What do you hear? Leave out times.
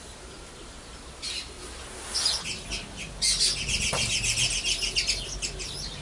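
Lesser kestrels calling.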